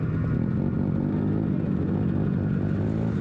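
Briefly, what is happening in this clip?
Quad bike (ATV) engine running at riding speed, heard from the rider's seat, its pitch wavering slightly with the throttle.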